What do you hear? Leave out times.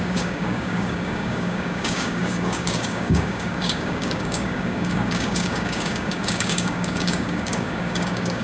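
Crinkling and crackling of a thin clear plastic rice-cracker wrapper in a baby's hands.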